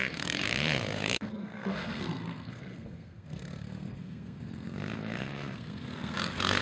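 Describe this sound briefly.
Motocross bikes' four-stroke engines revving as they ride past one after another, the pitch rising and falling with the throttle through the corners.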